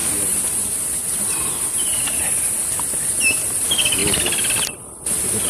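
Bush ambience: a steady high-pitched drone of insects with scattered short bird chirps and a rattling bird trill about four seconds in. A sharp click near five seconds in is followed by a brief moment of near silence.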